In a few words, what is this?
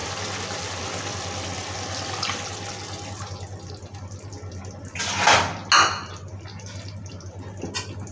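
spatula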